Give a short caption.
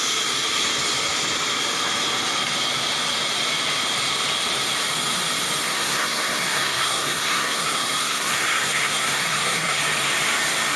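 Sawmill band saw running steadily: a constant loud mechanical hiss with a steady high whine from the blade and drive.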